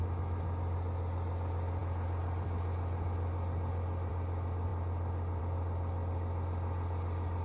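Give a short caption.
Heavy-duty wrecker's diesel engine running steadily during a winch recovery.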